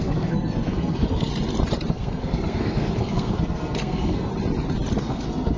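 Steady low rumble of strong wind buffeting the microphone, with water splashing and dripping and small scattered clicks as a wet nylon fishing net is hauled in over the boat's roller.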